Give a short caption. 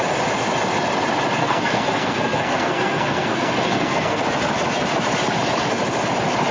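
Long freight train of open box wagons rolling past close by: a steady, loud rumble and clatter of steel wheels on the rails.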